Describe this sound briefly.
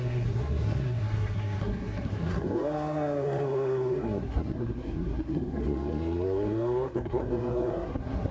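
Kawasaki Ninja H2R's supercharged inline-four engine heard from onboard the bike, its pitch rising and falling again and again as it accelerates out of corners and slows for the next.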